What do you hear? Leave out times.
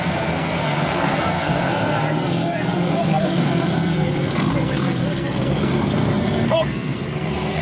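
Motocross dirt bike engines revving up and down as the bikes race through turns on a dirt track.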